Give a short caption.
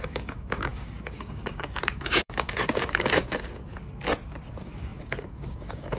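Plastic-and-paper sterile peel pouches crinkling and tearing as they are handled and peeled open, in irregular bursts of crackles and rustles.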